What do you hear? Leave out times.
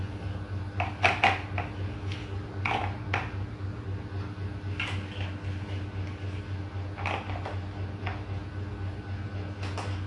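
Large plastic building blocks clicking and knocking as they are pressed onto a block-built model, in scattered sharp clicks at an irregular pace, with a faint steady low hum behind.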